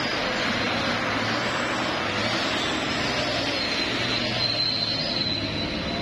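Hino 500 dump truck's diesel engine running steadily as the truck creeps past close by, a loud continuous engine sound.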